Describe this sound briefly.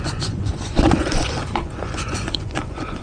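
Close handling sounds of hands working an antenna cable and its connector through a roof mount: scattered light clicks and rubbing, with a few louder knocks.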